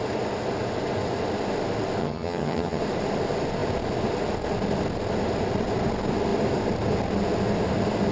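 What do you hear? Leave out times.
Cockpit noise of a Learjet 35 on its takeoff roll: its two Garrett TFE731 turbofans run at takeoff power over the rumble of the rolling aircraft, growing gradually louder as it accelerates.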